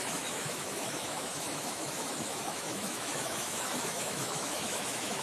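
Small mountain stream rushing over rocks, a steady, even rush of water.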